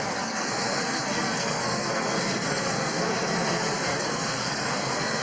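Heavy monsoon rain pouring down in a steady hiss.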